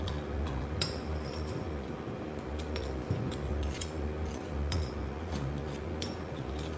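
Light metallic clicks and taps as a steel knife blade, ground from an old file, is handled and fitted into its folded copper-pipe handle. A few scattered ticks come over a steady low hum.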